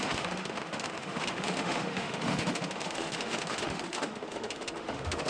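Heavy rain and pea-size hail pelting a car's windshield and roof, heard from inside the car: a dense, steady drumming with many small sharp hits.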